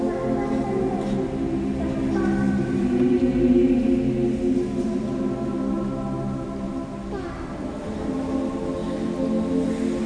Mechelen, Belgique - Mass
The mass in the OLV-over-de-Dijlekerk. In first, the priest speaking. After, people praying and at the end, beautiful songs of the assembly. During the vocal, the offertory : people opening the wallets and a lot of squeaking of the old benches.
21 October 2018, 11:00